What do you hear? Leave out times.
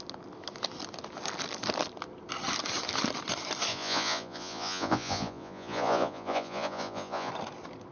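Clear plastic packaging crinkling and rustling in irregular bursts as it is handled: a plastic bag around an action figure and a clear plastic blister tray.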